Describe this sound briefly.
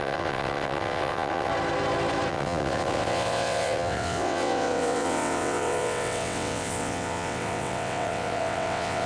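Diesel locomotive horn sounding a long chord of several tones as a six-unit CSX lash-up passes.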